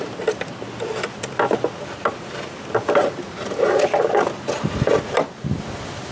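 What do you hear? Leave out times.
Black plastic air filter housing of a Volvo S60 T5 being handled and lifted out: irregular knocks, clicks and scraping of hard plastic parts against each other, with the engine off.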